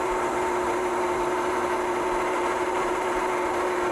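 KitchenAid stand mixer running steadily, its dough hook kneading pie-crust dough: an even motor hum with one constant tone.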